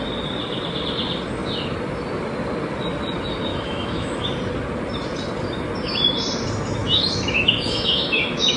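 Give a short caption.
A small songbird singing in three bouts of quick, high chirps over a steady background hum.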